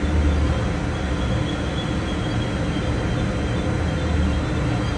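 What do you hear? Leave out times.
Steady low rumble of a moving locomotive, heard from inside its cab: wheels running on the rails and the traction equipment. A few brief clicks and a short beep stand out now and then.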